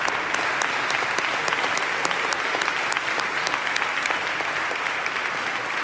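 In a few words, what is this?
audience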